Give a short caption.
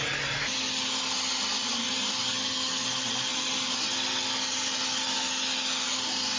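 Handheld hair dryer blowing.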